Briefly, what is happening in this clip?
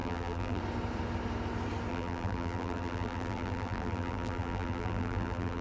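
KiHa E130 series diesel railcars idling at a standstill.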